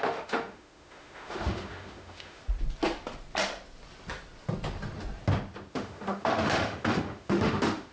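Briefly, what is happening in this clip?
Plastic food-storage boxes knocking and clattering as they are handled and put into a refrigerator, a string of irregular clicks and knocks.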